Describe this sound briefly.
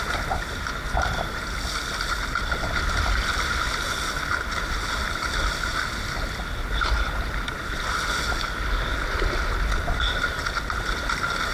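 Wind buffeting and water splashing around a sea kayak paddled through choppy water: a low rumble and a steady hiss, broken by scattered short splashes.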